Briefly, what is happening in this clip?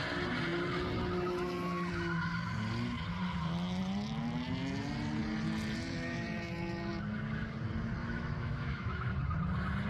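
Drift cars sliding sideways through a corner, their engines revving up and down again and again while the tyres squeal and skid.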